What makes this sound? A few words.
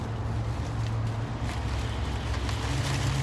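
vehicle engine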